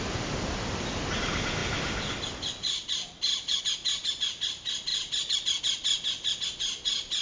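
Steady hiss of a trail camera's microphone, then, from about two and a half seconds in, a rapid run of short high-pitched chirping calls, about four a second, from a small animal.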